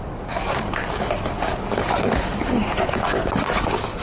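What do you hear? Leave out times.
Unboxed accessories and packaging being handled.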